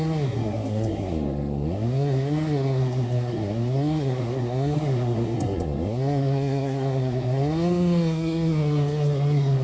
wood cutting with a chainsaw
the city, the country & me: august 3, 2011
Berlin, Germany, 3 August